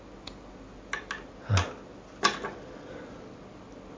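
Small scissors snipping fishing line, trimming the tag end of a freshly tied FG knot close: a handful of sharp clicks, the loudest about two and a half seconds in.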